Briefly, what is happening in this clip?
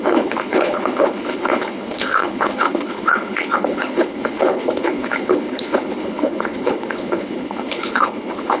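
A white slate pencil coated in red clay paste being bitten and chewed, with many short, irregular crunches and snaps.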